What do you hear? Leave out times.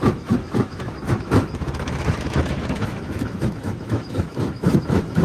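Jaw crusher running and crushing stone.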